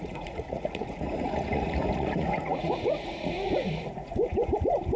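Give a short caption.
Scuba diver breathing through a regulator underwater.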